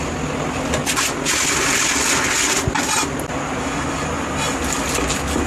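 Silicone spatula stirring and scraping through simmering milk in a nonstick pan, then a sharp clack just after two and a half seconds in, followed by a quieter stretch with a faint low hum.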